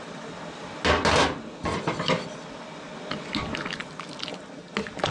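Kitchen handling sounds: a loud, brief scraping rustle about half a second in, then a few light scattered clicks and knocks of kitchenware being handled and set down.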